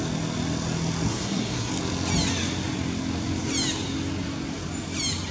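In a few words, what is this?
bird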